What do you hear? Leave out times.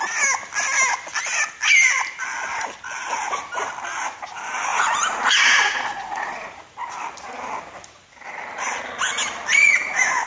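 Two-week-old French bulldog puppies whimpering and squeaking: many short, high-pitched squeals that slide up and down in pitch, with a few louder yelps among them.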